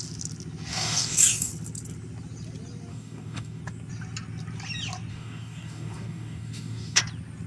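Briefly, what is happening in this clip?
Dry urad dal poured from a plastic bowl into an aluminium pot, the grains rattling and hissing against the metal in several pours.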